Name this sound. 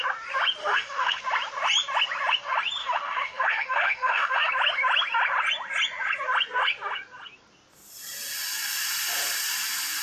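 guinea pig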